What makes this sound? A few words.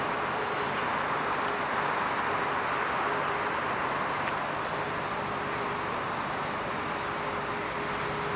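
vehicle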